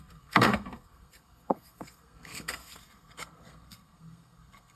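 Card and paper being handled and pressed down on a craft table: a few short taps and rubs, two louder knocks at the start, then quieter.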